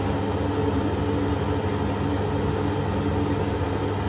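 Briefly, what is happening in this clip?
Steady low hum with a hiss over it, unchanging throughout.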